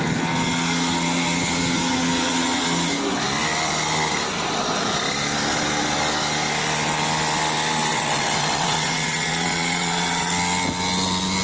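Small 49cc petrol engine of a mini dirt bike running at a steady high buzz while it is ridden. Its pitch dips briefly about three and a half seconds in, then holds steady before falling away near the end.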